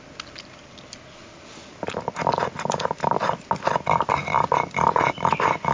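Stone roller grinding boiled tomatoes on a grooved stone slab (sil-nora), starting about one and a half seconds in as a quick, rhythmic back-and-forth grinding, several strokes a second.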